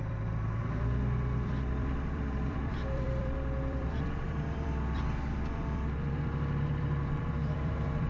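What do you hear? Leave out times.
Diesel engine of a wheel loader running steadily, heard from the operator's seat.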